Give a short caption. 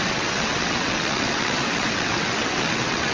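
Steady rush of river whitewater cascading over and below Brooks Falls, an even, unbroken wash of water noise.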